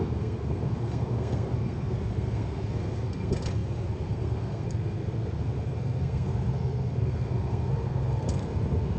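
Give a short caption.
Cummins ISL9 diesel engine and ZF Ecolife automatic transmission of a 2011 NABI 40-SFW transit bus, heard from on board: a steady low drone.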